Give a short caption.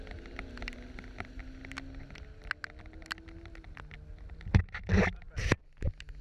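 Stand-up jet ski engines running at low revs amid choppy water, with many sharp ticks of water drops striking the camera.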